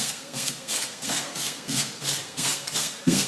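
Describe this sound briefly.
Paintbrush swishing back and forth across a wall as Valspar Brushed Suede paint is worked on with the long side of the brush.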